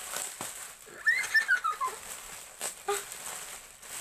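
Plastic packaging crinkling and rustling as a ring light is unwrapped from its box. About a second in comes a short high squeal that falls in pitch.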